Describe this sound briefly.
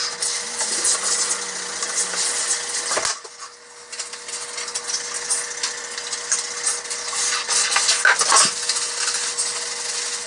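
Hands scrubbing shampoo lather through a wet, long-haired dog's coat: irregular squelching and crackling of foam and wet fur, with a faint steady hum underneath.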